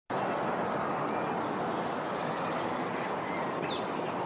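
Outdoor ambience: birds chirping and calling over a steady background hiss.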